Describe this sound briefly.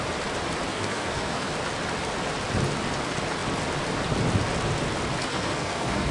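Steady rain falling, an even hiss of rain on hard surfaces.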